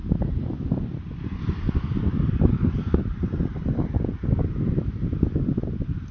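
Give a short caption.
Wind buffeting a phone's microphone: a loud, irregular low rumble.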